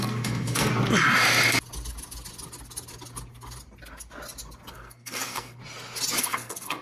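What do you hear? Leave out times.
Hand tools working the wiring of a three-way toggle switch: wire strippers and a screwdriver on copper wire and terminal screws, with scattered small clicks and metal rubbing.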